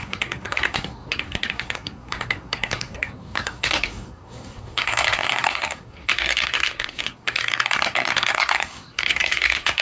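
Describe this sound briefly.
Typing on a fully foamed TN80 mechanical keyboard with factory-lubed Leobog Greywood V3 linear switches.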